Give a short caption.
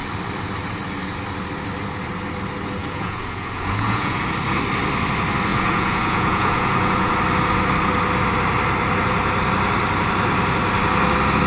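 Jeepney engine running as it drives a rough mountain road.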